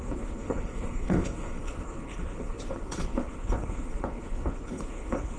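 Eating at a table with steel plates: scattered small clicks and taps of fingers and food against the plates, with one louder knock about a second in.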